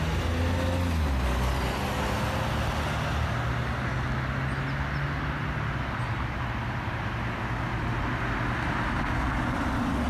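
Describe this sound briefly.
Cars passing on a street.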